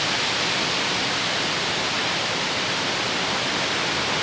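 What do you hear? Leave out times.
A steady, loud rushing hiss.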